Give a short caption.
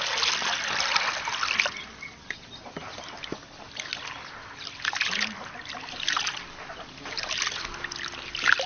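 Water splashing and trickling as hands rub and swish hulled mung beans in a plastic basin, washing them.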